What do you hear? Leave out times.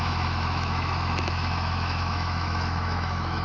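Farm tractor's diesel engine running steadily while pulling a rear-mounted tillage implement across ploughed soil.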